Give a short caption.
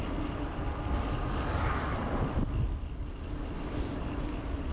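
Heavy wind rumble on the microphone while riding a bicycle.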